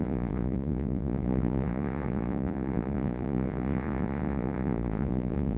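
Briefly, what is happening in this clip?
Steady wind rush over the microphone of a camera mounted on the outside of a moving car, mixed with the car's road and tyre noise.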